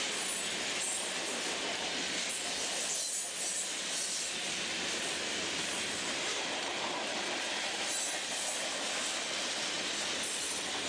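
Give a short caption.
Covered hopper cars of a long freight train rolling past close by: loud, steady noise of steel wheels running on the rails.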